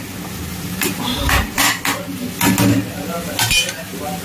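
Metal spoon stirring and scraping mutton and greens in a kadai, clinking against the pan in about eight irregular strokes, with the loudest clank near the end.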